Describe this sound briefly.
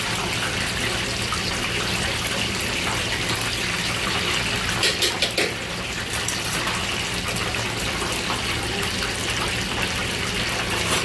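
Battered octopus pieces frying in a deep fryer of hot oil: a steady sizzling hiss of bubbling oil.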